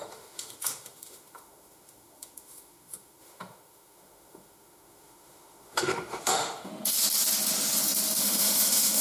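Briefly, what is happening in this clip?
A few light metal clicks and knocks from steel parts being handled.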